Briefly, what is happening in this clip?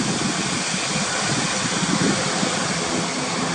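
Airbus A400M's four turboprop engines running with propellers turning as the aircraft taxies and turns on the ground: a loud, steady engine and propeller noise.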